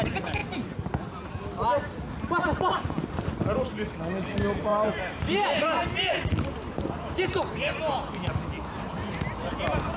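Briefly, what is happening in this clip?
A football kicked on an artificial-turf pitch during a small-sided match.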